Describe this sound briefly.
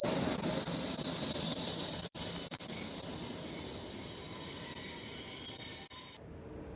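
A passenger train hauled by a České dráhy class 371 electric locomotive rolls past along the platform.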